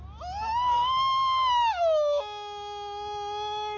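A man's voice howling a long, very high note that rises, holds and drops away. He then jumps to a lower note held perfectly steady, over a low street rumble.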